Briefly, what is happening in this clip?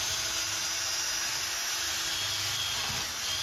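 Cordless drill spinning a wire brush against the steel bearing bore of a VW Transporter's rear hub, a steady scrubbing rasp over a faint motor hum, cleaning out corrosion where the new bearing's clip will seat.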